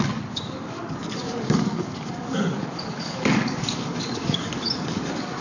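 A basketball bouncing on a hard court floor: a few separate, uneven thuds, the loudest two about a third and two-thirds of the way through.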